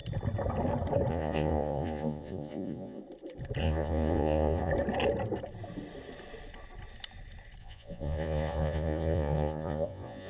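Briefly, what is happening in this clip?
Scuba diver breathing through a regulator underwater.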